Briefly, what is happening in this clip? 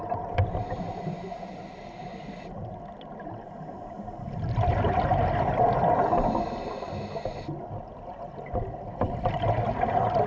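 Scuba regulator breathing heard underwater.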